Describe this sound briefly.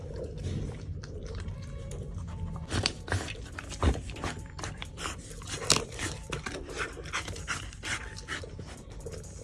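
A Siberian husky eating roast chicken, with wet chewing and sharp crunching as it bites into the meat and bones.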